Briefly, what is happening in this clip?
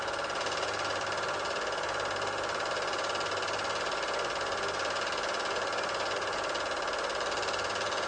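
Super 8 film projector running: a steady mechanical whirr from the motor and film-transport mechanism, picked up while the silent film was being transferred.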